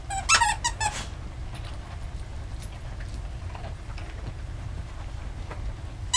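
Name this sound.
squeaky toy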